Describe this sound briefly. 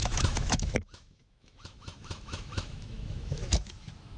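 Rapid bursts of electric airsoft rifle fire, the gun's motor and gearbox cycling shot after shot in quick succession.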